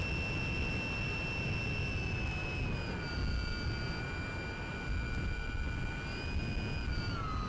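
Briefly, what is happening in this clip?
Brushless electric motor and propeller of a Mini Talon FPV plane (SunnySky 1240kv motor, 8x6 prop) running in flight: a steady whine over a heavy rush of wind.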